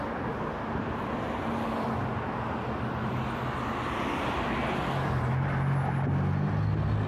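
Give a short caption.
Road traffic noise.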